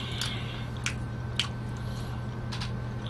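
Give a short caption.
A plastic fork working spaghetti in an aluminium foil tray: scattered small clicks and scrapes as the noodles are twirled and lifted, over a steady low hum.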